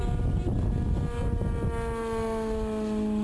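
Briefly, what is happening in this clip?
Electric radio-controlled P-51D Mustang model flying overhead.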